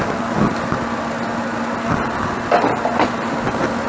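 Light knocks and clatter of kitchen items being handled at a wire rack and counter, a handful of short scattered knocks over a steady low hum.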